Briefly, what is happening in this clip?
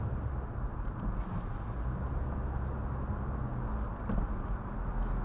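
A car driving along a city street, heard from inside the cabin: a steady low rumble of engine and tyre noise.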